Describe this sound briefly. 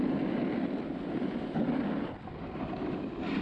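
Snowboard riding down groomed snow: the board's edge scraping over the snow.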